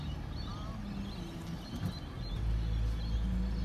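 Low rumble of a car heard from inside the cabin, growing stronger a little past halfway, with faint bird chirps in the background.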